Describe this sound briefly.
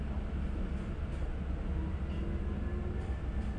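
Cabin noise inside a moving city bus: a steady low rumble from the drivetrain and road, with a whine that rises and falls in pitch a few times.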